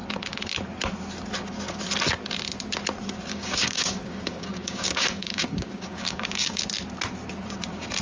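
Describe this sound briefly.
Paper pages of a small hand-held flip book riffling off the thumb in quick runs of soft ticks and flutters, with rustling as the book is handled between runs and a few louder snaps.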